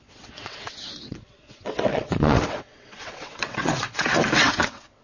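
Handling noise: a wooden handle strip and a steel knife blank are moved and rubbed about on a workbench, in two loud bursts of rustling and scraping a couple of seconds apart.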